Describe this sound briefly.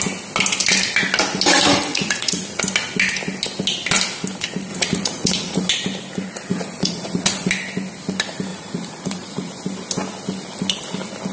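Madakku dough deep-frying in hot oil in a metal kadai.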